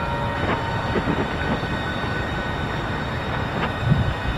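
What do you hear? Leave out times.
A steady low outdoor rumble with a few irregular light steps or clicks over it.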